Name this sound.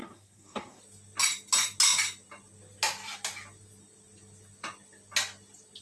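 spoon and pot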